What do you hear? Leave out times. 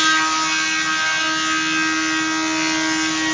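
Powermatic 20-inch thickness planer running with a steady hum.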